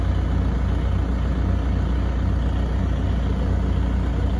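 Telehandler's diesel engine idling steadily, a low, even hum that does not change.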